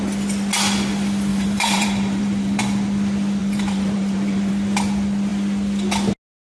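Metal censer (thurible) swung in incensation, its chains clinking against the bowl about once a second: five sharp clinks, the first two loudest, over a steady low hum.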